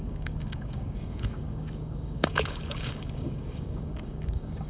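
Water lapping and sloshing against a small fishing boat's hull over a steady low hum, with a few short sharp clicks and knocks, the loudest about two and a half seconds in.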